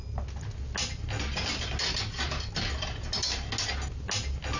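Wood fire crackling: irregular sharp pops and snaps, several a second, over a steady low hum.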